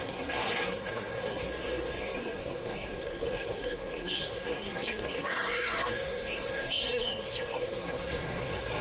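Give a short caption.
Wild birds calling around a bush waterhole.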